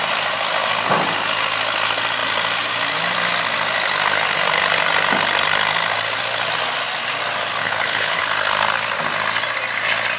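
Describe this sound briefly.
Diesel engines of farm tractors fitted with rear hydraulic grapple loaders, running steadily as they work and drive with a load of logs.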